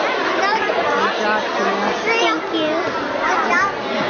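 A crowd of children chattering at once, many high voices overlapping with no one voice standing out.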